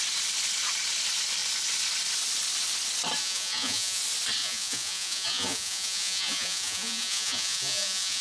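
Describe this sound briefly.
Tomato slices sizzling as they fry in a metal wok, with a steady hiss. A metal spatula scrapes and clinks against the pan again and again as they are stirred.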